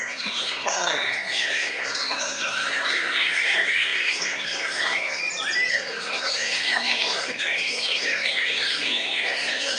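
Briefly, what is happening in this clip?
White-rumped shamas singing at a songbird contest: a dense, unbroken chorus of loud, fast chirps, trills and whistles from several birds at once.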